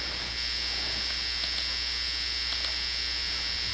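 Steady mains hum and hiss from the recording setup, with a few faint computer mouse clicks.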